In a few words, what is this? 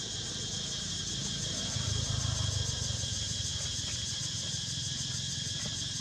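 cicadas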